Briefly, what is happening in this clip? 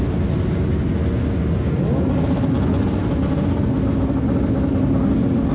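Motorcycle engines of a large group of sport bikes running together, with engines revved up and down as riders blip their throttles.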